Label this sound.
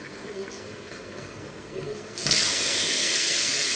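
water tap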